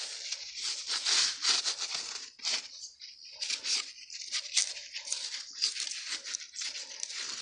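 Gloved hands rubbing and brushing soil and grit off a rusted metal box: a run of irregular scratchy scraping strokes.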